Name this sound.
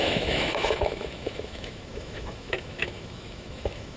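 camera handling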